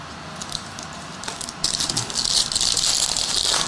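Foil wrapper of a Topps Chrome NBL trading card pack crinkling as it is torn open, starting about two seconds in after a few light clicks of handling.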